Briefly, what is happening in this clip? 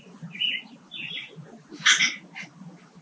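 Small bird chirping faintly: a string of short, high chirps at an uneven pace.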